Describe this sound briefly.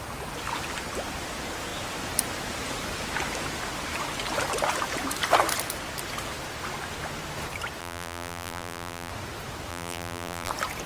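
River water flowing steadily, with splashes from a hooked trout thrashing at the surface.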